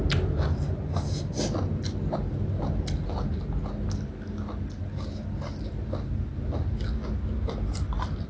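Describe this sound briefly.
Close-up chewing of slices of beef tripe, with many sharp, wet mouth clicks throughout.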